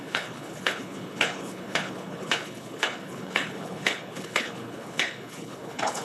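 Chef's knife slicing through a pineapple and knocking down onto the cutting board, a dozen or so crisp knocks at about two a second, one per slice, that stop about a second before the end.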